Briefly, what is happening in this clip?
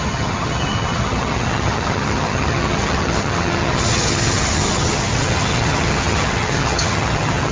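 Loud city street traffic: vehicle engines running and passing, with a strong low rumble.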